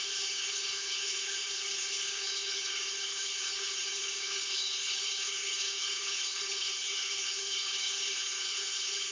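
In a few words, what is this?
belt sander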